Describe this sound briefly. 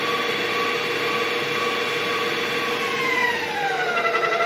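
Stand mixer running.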